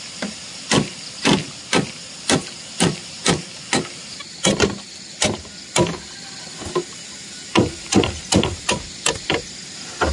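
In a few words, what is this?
chopping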